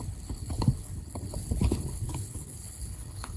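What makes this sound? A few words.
plate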